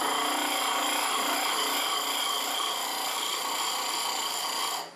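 An old hole saw with its teeth ground off, held as a scraper against a wooden sphere spinning on a lathe: a loud steady scraping with a ringing whine through it, which stops near the end as the tool is lifted off, leaving the lathe's low hum.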